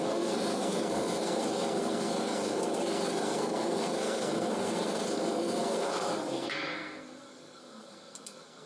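Metal shaper running, its ram stroking the cutting tool back and forth over a metal block in the vise, with a steady gear whine. About seven seconds in the machine stops and the sound drops to a faint hum.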